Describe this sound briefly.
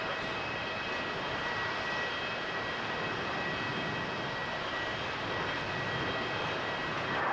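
Boeing 737-800's CFM56-7B turbofans at takeoff thrust during the takeoff roll.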